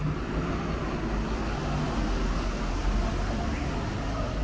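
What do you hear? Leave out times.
Steady city traffic noise: a low, constant rumble and hiss of distant vehicles with no distinct events.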